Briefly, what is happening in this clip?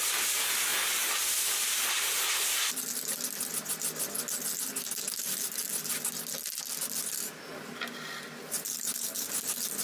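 Wood lathe spinning a snakewood vessel while it is hand-sanded or polished.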